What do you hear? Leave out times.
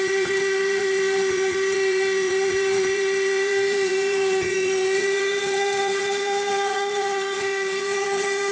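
Cordless bagless handheld vacuum cleaner running at full suction: one steady high motor whine over a rush of air as its nozzle picks up dirt and crumbs from a carpeted car floor mat.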